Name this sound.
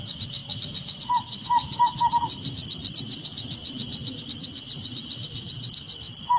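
cricket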